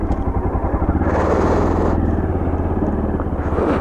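Bajaj Pulsar 200NS single-cylinder engine running at idle, with a brief hiss about a second in and a rise in engine pitch near the end as the bike pulls away.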